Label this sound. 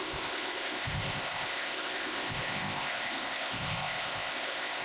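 car engine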